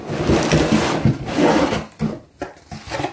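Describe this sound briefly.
Cardboard packing insert being slid and pulled out of a toy's cardboard box, scraping and rubbing against the box.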